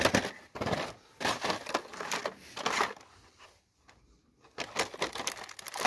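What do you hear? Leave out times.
Hot Wheels blister-pack cards being rifled through by hand in a wire bin: plastic blisters and cardboard backings rustling, crinkling and clicking against each other in irregular spells, with short pauses between.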